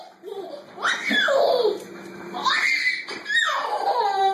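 Baby squealing with laughter: three high shrieks, each falling in pitch, about a second apart, then a short stuttering laugh near the end.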